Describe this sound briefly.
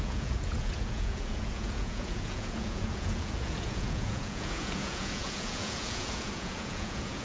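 Steady heavy rain.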